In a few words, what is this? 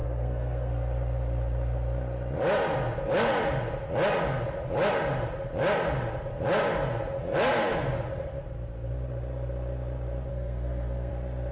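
motorcycle engine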